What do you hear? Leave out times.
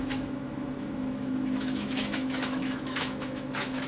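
Handling noises from someone searching over a plastic box fan.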